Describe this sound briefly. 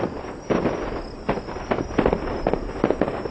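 Fireworks display: a rapid, continuous barrage of shell bursts and crackling reports.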